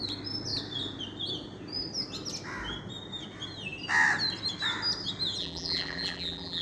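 Several songbirds chirping and twittering in quick, overlapping calls, with a few louder, harsher calls lower in pitch about three, four and five seconds in, the one at four seconds the loudest, over a faint steady background hum.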